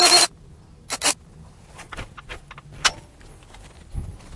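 A powered grease gun runs for about half a second with a pulsing whine, pumping grease into the excavator's track adjuster to tension the rubber track, then cuts off suddenly. Two light clicks follow about a second in, and a sharp click about three seconds in.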